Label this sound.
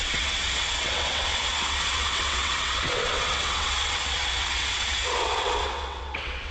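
breathing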